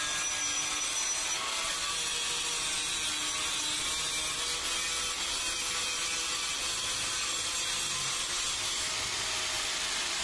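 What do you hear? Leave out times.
100 mm electric angle grinder running with its switch locked on, its disc grinding a bevel along the edge of a ceramic tile as the jig is pushed along: a steady motor whine under a continuous gritty grinding hiss.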